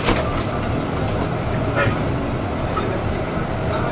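City bus heard from inside, near the rear doors: a sharp hiss and thump right at the start as the doors close, then the engine's low rumble as the bus pulls away from the stop, with a smaller knock about two seconds in.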